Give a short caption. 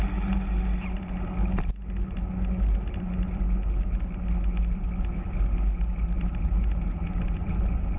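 Wind buffeting the microphone of a handlebar-mounted camera on a mountain bike descending fast, a loud steady rumbling rush, mixed with the hum of all-terrain tyres on asphalt.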